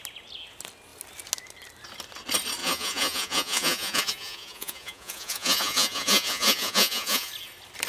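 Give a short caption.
Stones knocking and clinking against each other as they are set into a fire ring.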